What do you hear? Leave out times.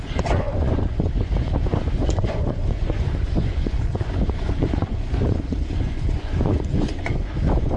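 Wind buffeting the microphone of a camera riding on a mountain bike at race speed, over the steady rumble of the tyres on a sandy forest trail. Frequent knocks and rattles come from the bike over rough ground.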